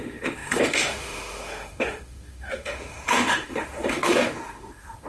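Plastic toy garbage truck being handled: a handful of scattered light plastic knocks and rattles as its rear bin lifter and small bin are moved by hand.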